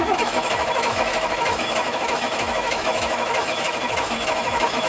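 Starter cranking an engine over without firing: a steady, even whir that starts suddenly. The spark plugs are out and the injectors unplugged, so it spins over quickly with no compression to slow it.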